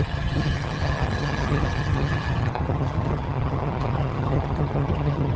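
Wind buffeting the microphone of a camera on a moving bicycle: a loud, steady low rumble. A faint steady high tone sits above it and stops about two and a half seconds in.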